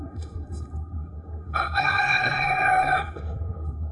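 A rooster crowing once: a single loud, drawn-out call of about a second and a half, starting just under two seconds in.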